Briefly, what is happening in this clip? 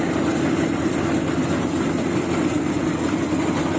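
Maxxi Bimo 102 rice combine harvester's engine running steadily, with the machinery turning continuously.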